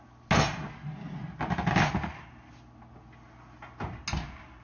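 Kitchen clatter as a lidded enamelled skillet is taken from the oven and set down on a glass cooktop: one sharp knock about half a second in, a rougher scraping clunk a second later, then a couple of lighter clicks.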